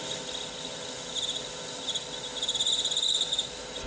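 CBN lathe insert squeaking as it turns a sintered tungsten carbide shank on a 0.25 mm deep cut, over the steady hum of the lathe. The high, pulsing squeak grows loudest about three seconds in. It cuts, but it's not happy: the cut is at the machine's limit, or the insert could be worn out.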